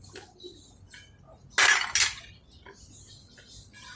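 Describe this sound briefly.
Dry clay cup pieces clinking and cracking as they are picked from the basket, snapped and crunched between the teeth: scattered sharp snaps.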